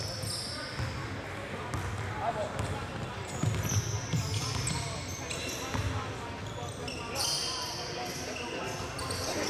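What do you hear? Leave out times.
Basketball game on a hardwood gym floor: the ball bouncing as it is dribbled, repeated short high-pitched sneaker squeaks, and indistinct player voices.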